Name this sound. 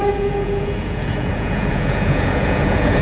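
freight train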